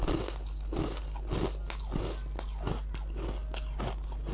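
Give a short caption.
Biting and chewing hard frozen red-coloured ice right at a clip-on microphone.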